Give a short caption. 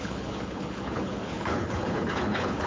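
Kobelco hydraulic excavator's diesel engine running steadily under load while its bucket pushes and scrapes against a large boulder, with repeated knocks and grinding of rock and soil.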